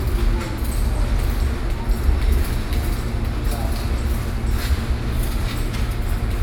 Fuxinggang Station, Beitou District - MRT stations